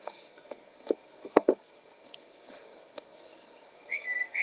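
Sticky slime made of glue and shaving cream squelching as a hand kneads and pulls at it in a bowl, with a few short wet smacks a little over a second in. A bird sings briefly near the end.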